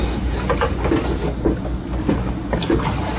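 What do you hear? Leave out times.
Wooden spoon stirring chicken pieces in a metal pot, with irregular knocks and scrapes against the pot over a low steady hum.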